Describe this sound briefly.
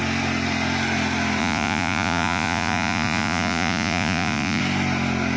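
Mini power tiller's 63 cc four-stroke, air-cooled petrol engine running steadily under load as the tiller is pushed through grassy soil.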